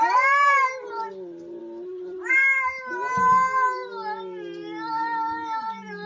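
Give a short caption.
A ginger-and-white cat caterwauling at another cat in long, wavering yowls that rise and fall in pitch, with a few short breaks between them. This is the threat yowl of a cat standoff.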